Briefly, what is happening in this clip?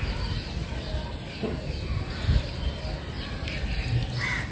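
Birds chirping and calling in the background.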